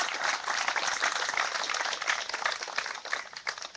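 A crowd applauding, a dense patter of many hands clapping that dies away near the end.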